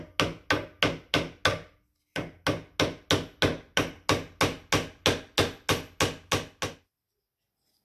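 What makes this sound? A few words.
woodworking tools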